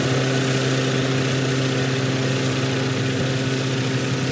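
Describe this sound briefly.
Tractor engine running steadily while it drives away with a Niplo MP330 broadcast spreader throwing fertiliser, its even hum fading as it goes.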